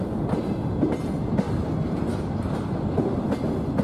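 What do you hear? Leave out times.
Freight wagons (covered hoppers and open cars) rolling past close by: a steady rumble of steel wheels on rail with a constant run of clicks and knocks as the wheelsets cross rail joints.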